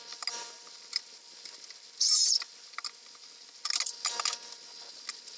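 Tongue-and-groove wood boards being pushed and worked into the groove of a soffit overhead: a short scrape of wood on wood about two seconds in, and a quick cluster of light knocks about three and a half seconds in.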